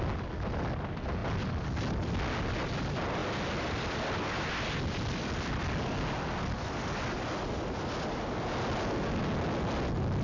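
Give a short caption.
Strong wind blowing across the microphone, a loud steady rushing noise with no pitched engine tone in it.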